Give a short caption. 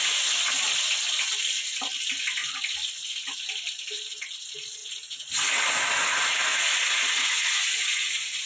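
Peeled potatoes dropped into hot oil in a kadai, each one setting off a loud burst of sizzling that slowly dies down.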